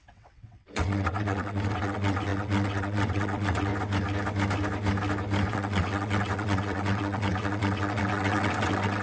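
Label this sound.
sewing machine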